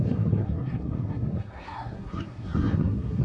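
Wind buffeting the microphone, with children's high-pitched shouts from the players, clearest one and a half to three seconds in.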